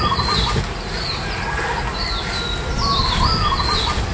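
A songbird singing the same short phrase twice, about three seconds apart: a few high chirps over a quick run of lower notes, over a low steady rumble of outdoor background noise.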